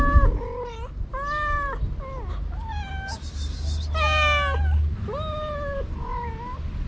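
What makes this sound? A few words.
kitten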